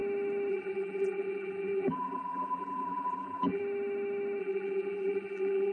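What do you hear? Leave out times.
Test tones from a software-defined radio receiver demodulating two amplitude-modulated signal generators on one channel, over a steady hiss.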